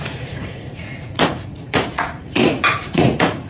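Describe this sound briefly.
Table tennis rally.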